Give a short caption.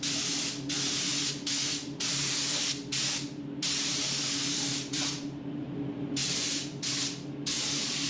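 Air-fed gravity spray gun hissing as it sprays paint onto a car door.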